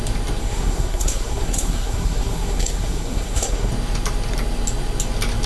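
Computer keyboard keys and mouse buttons clicking now and then as the 3D modelling software is worked, over a steady low hum.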